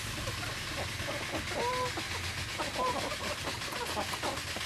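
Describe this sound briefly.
Free-range chickens clucking: a few short, scattered calls over a quiet farmyard background. A brief loud rustle of ducks dabbling grain from a trough cuts off abruptly in the first moment.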